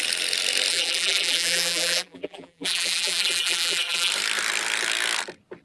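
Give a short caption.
Ryobi cordless impact driver hammering as it drives wood screws through a steel angle bracket into a timber beam. Two long runs with a brief pause and a few clicks between them.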